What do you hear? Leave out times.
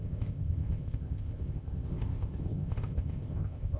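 Side-by-side UTV engine running steadily at low speed while the machine crawls over a rocky, rutted trail. Scattered knocks and clatter come from the tyres and chassis working over the rocks.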